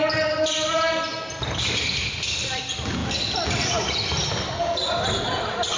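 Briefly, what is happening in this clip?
Basketball game sounds in a large echoing gym: indistinct players' voices calling out over the ball bouncing on the hardwood court.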